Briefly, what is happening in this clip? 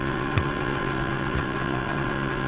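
Steady electrical mains hum with many evenly spaced overtones, and a few faint clicks.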